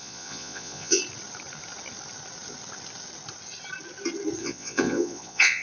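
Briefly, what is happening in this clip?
Churro dough frying in hot oil.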